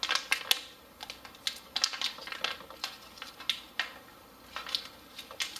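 MRE tortilla pouch being crinkled and torn open by hand: irregular crackles and short rips of stiff packaging as it resists tearing.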